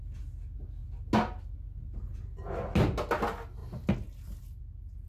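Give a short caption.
Hands working raw meatloaf mixture in a glass mixing bowl, with a few sharp knocks and clatters of kitchen things being handled.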